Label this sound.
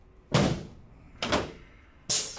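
chiropractic adjustment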